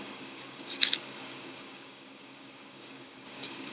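Sheet of paper being handled for gluing: short crinkles at the start and about a second in, then faint rustling over a low steady hum.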